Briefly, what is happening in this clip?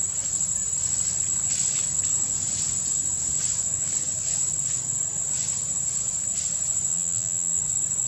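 Insects buzzing in a steady high drone over a low steady rumble.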